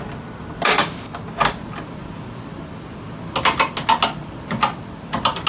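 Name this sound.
computer keyboard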